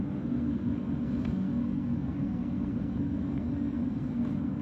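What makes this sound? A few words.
car interior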